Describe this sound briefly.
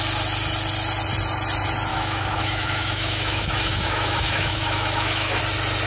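Pressure washer blasting muck out of a log loader's hydraulic oil cooler fins: a steady engine drone under the hiss of the water jet.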